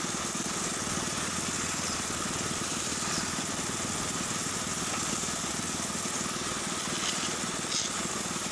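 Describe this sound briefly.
Band saw running steadily with a constant whine as its blade cuts slots into small wooden blocks.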